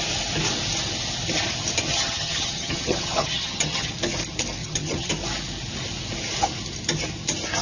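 Chopped tomatoes and spice masala sizzling in a kadai while a metal spatula stirs them. The spatula scrapes and clicks against the pan, more often in the second half.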